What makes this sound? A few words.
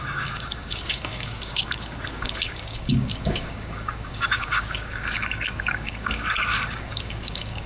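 chipmunk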